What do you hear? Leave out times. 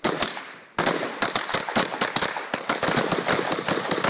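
Gunfire from several shooters: many shots in quick, overlapping volleys, each trailed by a short echo.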